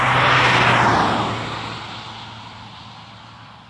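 A vehicle passing close by: its noise swells to a peak about a second in, then fades away over the next few seconds.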